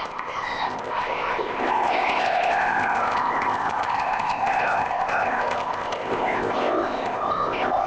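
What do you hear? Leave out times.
Football stadium crowd cheering and shouting after a touchdown, with nearby fans' voices and whoops over the roar of the stands.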